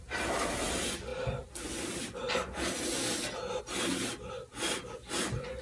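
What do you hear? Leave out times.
A person blowing repeated puffs of breath onto wet acrylic paint to push it across the canvas in a Dutch pour, catching breath between puffs.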